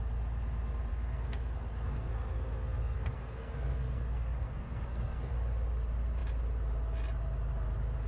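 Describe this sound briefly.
John Deere 6506 tractor engine running with a steady low rumble, heard from the back of the slurry tanker, with a few sharp knocks and rattles from the tanker.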